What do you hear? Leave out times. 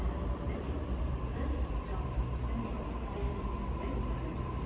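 Sydney Trains double-deck electric trains at an underground station platform. A train runs in with a heavy rumble and a steady motor whine.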